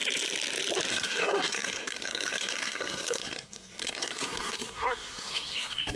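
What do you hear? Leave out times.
Rummaging in a fabric tackle bag.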